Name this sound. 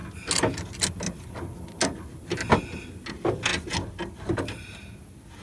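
ratchet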